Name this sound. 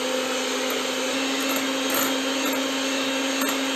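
electric mixer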